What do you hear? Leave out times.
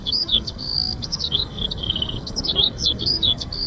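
Songbirds chirping and whistling in a busy mix of short calls, upward-sliding whistles and rapid trills, over a low background hiss.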